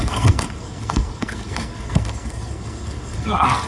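A steel flat pry bar working under asphalt shingles: a few sharp metal knocks and scrapes against the shingles as it is forced beneath them. The shingles' tar sealant line is holding them down against the prying.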